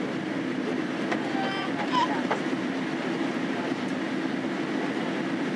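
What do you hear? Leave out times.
Steady low cabin drone of a Boeing 767-300 in descent, from its engines and the airflow, heard inside the cabin while the wing's spoilers are raised as speed brakes.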